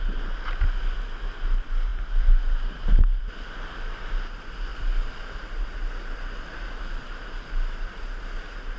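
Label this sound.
river rapids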